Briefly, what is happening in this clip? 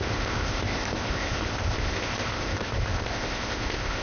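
Steady rain falling on a pond and wet grass, an even hiss dotted with the fine ticks of single drops.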